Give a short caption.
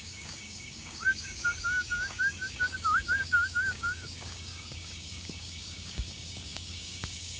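A bird calling.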